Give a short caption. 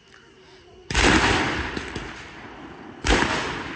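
Aerial fireworks going off: a string of loud booms.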